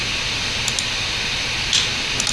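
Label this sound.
computer mouse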